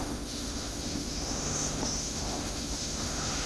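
Birds chirping with short calls and an upward-sliding whistle about one and a half seconds in, over a steady low outdoor rumble. A few sharp clicks come near the end.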